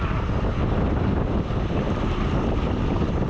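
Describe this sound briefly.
Steady wind rushing over the camera microphone of a road bike riding in a pack at about 25 mph.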